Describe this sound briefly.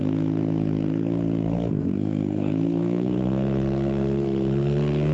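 Big-bore Kawasaki KLX140 dirt bike (170 cc kit, BBR D3 exhaust), its single-cylinder four-stroke engine pulling under throttle up a hill climb in deep snow.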